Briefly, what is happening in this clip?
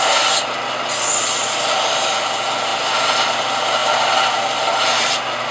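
Bench belt-and-disc sander switching on and running with a steady motor hum, while a thin copper-tinted sheet-steel firewall piece is pressed to it in several passes, each a loud rasping hiss of metal being sanded smooth.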